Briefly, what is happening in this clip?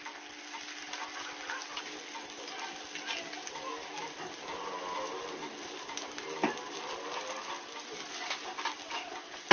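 Sliced onions frying in oil in an aluminium kadai, being browned toward golden: a faint, steady sizzle with scattered fine crackles.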